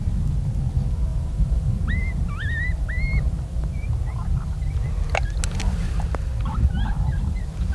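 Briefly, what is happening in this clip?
Steady low wind rumble on the microphone.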